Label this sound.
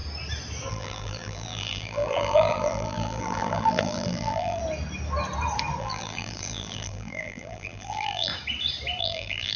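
birds, motorcycle engine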